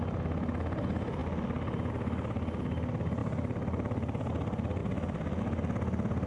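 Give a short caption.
Airbus Helicopters H160 in flight, its twin Safran Arrano turboshaft engines and main rotor giving a steady, fast blade chop that holds at an even level.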